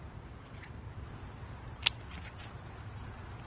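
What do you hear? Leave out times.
Scissors snipping through soft coleus stems.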